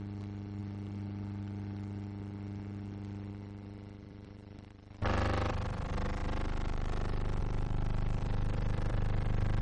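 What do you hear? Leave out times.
A steady low machine-like hum with a ladder of even overtones.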